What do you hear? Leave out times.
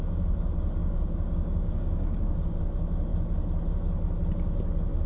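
Diesel engine of a KiHa 40 1700-series railcar, heard from inside the car, running at a steady, even hum with no change in pitch.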